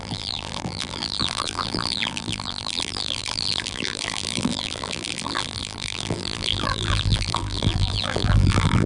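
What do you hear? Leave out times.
Chickens clucking, with many short high falling chirps throughout.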